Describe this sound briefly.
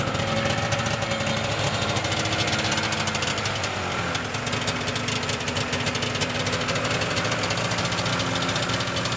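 Yamaha Phazer II snowmobile's two-stroke twin engine running at idle, its pitch wandering slightly up and down.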